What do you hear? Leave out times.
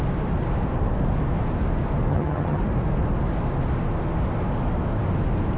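Wind rushing over the microphone of a camera mounted on the outside of a moving car, mixed with tyre and road noise: a steady, deep rumble with no clear engine note standing out.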